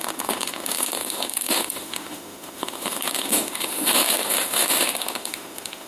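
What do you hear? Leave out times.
A plastic courier mailer bag crinkling as it is handled and cut open with scissors: irregular rustling with a few sharp snips and short pauses between them.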